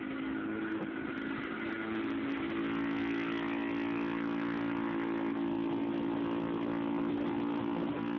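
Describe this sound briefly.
Piaggio Liberty 50 scooter engine running loudly through a burst exhaust while riding, its note shifting slightly up and down with the throttle.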